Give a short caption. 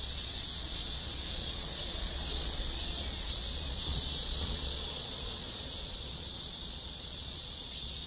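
A 참매미 cicada (Hyalessa fuscata) singing.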